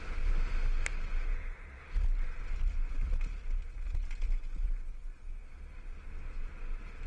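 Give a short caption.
Wind buffeting a helmet-mounted camera's microphone and the rattle of a downhill mountain bike running fast over a dirt trail, with a few quieter stretches.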